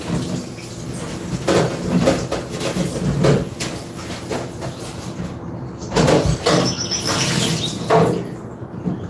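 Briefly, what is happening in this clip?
Okras being washed by hand in a stainless steel kitchen sink: irregular knocks, rattles and splashes throughout.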